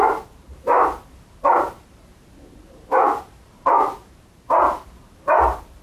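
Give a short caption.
Rottweiler barking at a radio-controlled toy car.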